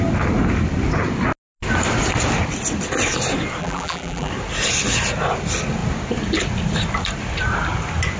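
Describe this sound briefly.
A person chewing and eating mouthfuls of stir-fried green chili peppers and pork with rice, with many short smacks and clicks throughout.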